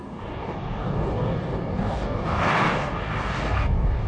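A jet airliner's engines growing louder in a fast, low approach, peaking about three seconds in and then cutting off abruptly near the end: the sound just before the airliner strikes the tower.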